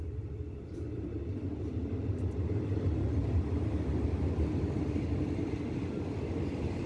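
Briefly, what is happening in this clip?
Passenger train of coaches rolling slowly into the station alongside the platform.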